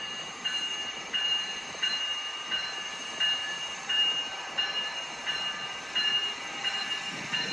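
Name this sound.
bell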